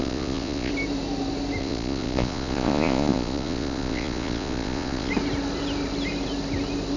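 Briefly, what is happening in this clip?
Open-grassland ambience: small birds chirping here and there over a steady high hiss and a low hum.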